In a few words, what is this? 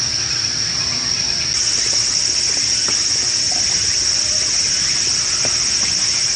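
insects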